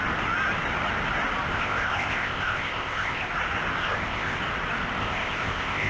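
Many birds calling at once: a dense, steady chatter of short overlapping calls, over a low steady rumble.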